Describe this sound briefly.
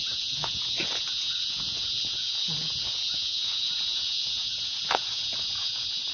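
Steady, high-pitched chorus of insects, unbroken throughout, with a few sharp clicks here and there.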